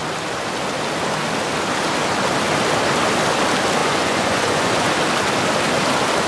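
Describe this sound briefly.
River water rushing over rocky rapids.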